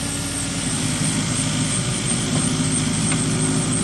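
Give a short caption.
A steady low engine drone made of several even hum tones.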